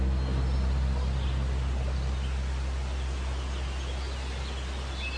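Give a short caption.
Outdoor ambience with scattered short bird chirps over a steady low hum.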